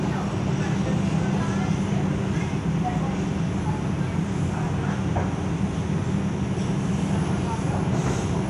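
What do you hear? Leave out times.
R142 subway car running between stations, heard from inside the car: a steady, loud rumble of wheels on rails and the car's running gear that holds even throughout.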